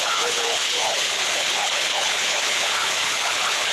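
Steady, even hiss of rain and running floodwater, with faint voices talking in the first second or so.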